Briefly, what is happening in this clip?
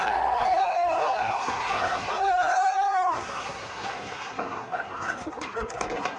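Crowd yelling and screaming around a torito, a bull-shaped frame of fireworks, as it sprays hissing sparks and popping rockets among them.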